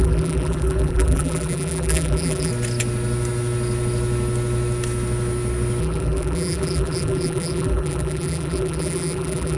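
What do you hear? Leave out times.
A steady low mechanical hum.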